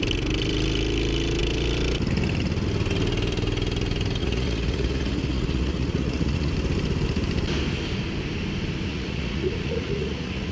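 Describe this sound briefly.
Go-kart engine running at speed right behind the seat.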